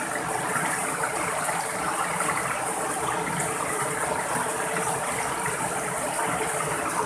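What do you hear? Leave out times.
Shallow mountain stream running over rocks and small cascades: a steady rush and splash of water.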